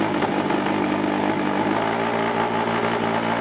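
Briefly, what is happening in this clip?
OS 160 two-cycle engine of a large model aerobatic plane running on a ground run.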